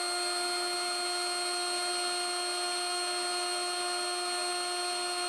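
Compressed-air-driven motor spinning at a steady high speed: a steady high whine with overtones over the hiss of air. It cuts off abruptly near the end.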